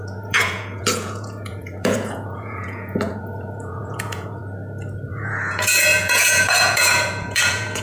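A spoon stirring beaten egg and vegetables in a bowl, clinking against the bowl's side: a few separate clinks in the first few seconds, then a quick run of clinks about six seconds in.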